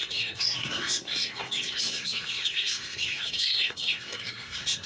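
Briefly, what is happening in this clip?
A flock of caged parrots chirping and squawking, many short high calls overlapping without pause.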